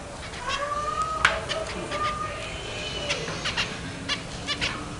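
Zebra finches giving a few short calls, mixed with scattered sharp clicks and taps from the birds moving about the wire cage. The loudest click comes a little under one and a half seconds in.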